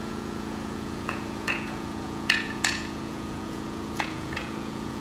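An engine running steadily under about six sharp metal clanks. The two loudest come close together in the middle and ring briefly.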